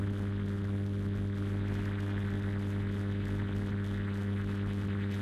Electric Sci-Fi Generator
On-running-off sound of en electrical sphere or generator.
There is no limit to imagination!
electric, fi, field, generator, humm, magic, off, sci, science-fiction, sci-fi, scifi, sphere